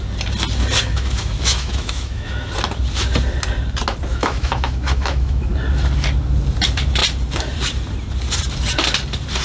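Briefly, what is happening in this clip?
Irregular clicks, clacks and knocks of a folding camping cot being assembled: the leg hooks are hooked onto the side bars and bent into place one after another, with rustling of the cot fabric. A low steady hum runs underneath.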